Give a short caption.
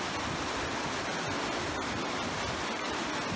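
Fast mountain river rushing over rocks in white-water rapids: a steady, unbroken rush of water.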